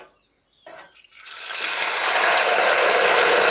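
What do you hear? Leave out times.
Pieces of pike lowered in the wire basket into an electric deep fryer's hot oil.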